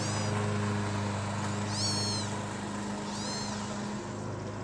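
Kitten meowing three times: short, high-pitched calls that rise and fall. Under them runs a steady low engine-like hum, which drops away about four seconds in.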